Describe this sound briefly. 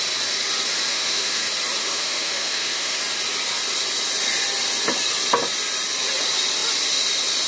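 Large vertical band saw ripping a log lengthwise, a steady high hiss of the blade running through the wood.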